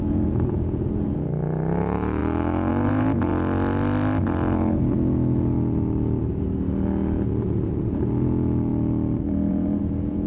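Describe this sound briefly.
KTM Duke 790/890 parallel-twin engine through an Austin Racing RS22 de-cat exhaust, ridden on the road.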